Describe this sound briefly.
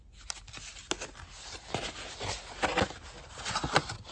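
Thin clear plastic packaging bag crinkling and crackling as it is opened and handled.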